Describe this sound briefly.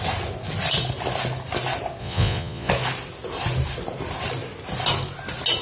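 A hand mixing spice-and-flour-coated cauliflower florets in a stainless steel bowl: soft, irregular rustling and squishing of the damp florets.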